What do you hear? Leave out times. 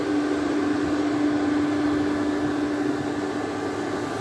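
Fan-type snowmaking machine (snow cannon) blowing artificial snow: a steady, loud hum with one constant tone over a rushing hiss of air and spray.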